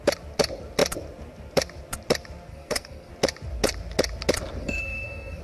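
Airsoft pistol, a WE Glock 19 gas-blowback, firing about a dozen sharp shots in quick, uneven succession.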